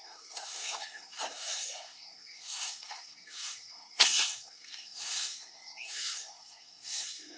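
Short breathy hissing sounds from a person, repeating about once or twice a second, one sharper and louder about halfway, with a small child's faint voice now and then.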